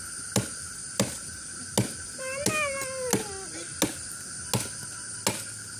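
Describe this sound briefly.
A hand-held blade chopping into the wood at the base of a tree stump.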